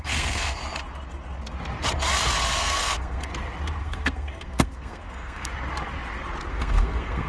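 Power screwdriver running in two short bursts, the second about a second long with a steady whine, as the two screws on top of the car radio are backed out. Then a few sharp clicks and a knock as the radio is pulled forward out of the dash.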